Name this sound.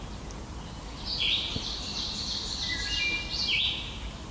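songbird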